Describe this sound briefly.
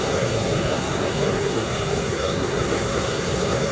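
Dental saliva ejector suction running steadily: an even hiss with a faint steady hum under it.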